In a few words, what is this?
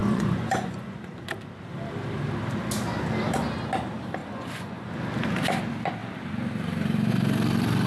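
cleaver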